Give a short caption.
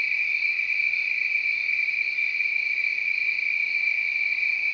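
Crickets chirping in a dense, steady chorus, an unbroken high trill that holds at the same pitch and level throughout.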